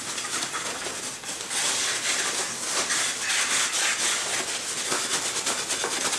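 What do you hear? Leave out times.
Cloth buffing beeswax polish into the wooden forend of a Browning 325 shotgun: a steady dry rubbing with a few brief pauses.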